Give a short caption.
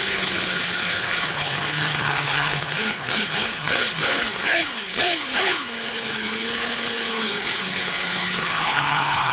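HYPER 28 two-stroke nitro engine in an RC buggy running while its three-needle carburettor is being tuned, the engine speed slowly sagging and rising. Several bursts of quick revving come in between.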